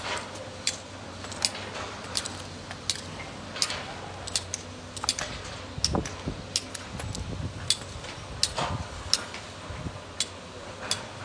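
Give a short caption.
Sany hydraulic excavator's diesel engine running steadily as it loads rocky sand into a dump truck.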